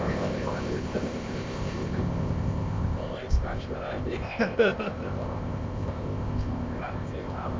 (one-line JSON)
{"title": "Alpha Ave, Burnaby, BC, Canada - Brentwood Plaza", "date": "2021-07-22 11:25:00", "latitude": "49.27", "longitude": "-123.00", "altitude": "48", "timezone": "America/Vancouver"}